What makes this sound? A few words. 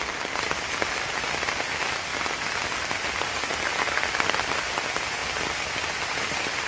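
rain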